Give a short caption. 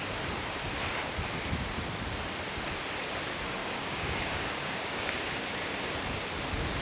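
Wind buffeting the microphone over the steady rushing of a choppy sea, with uneven low gusts throughout.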